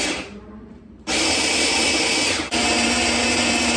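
Stick blender with a chopper-bowl attachment grinding roasted peanuts into peanut butter. A short pulse comes first, then a pause, then the motor runs steadily from about a second in, with a brief break partway through.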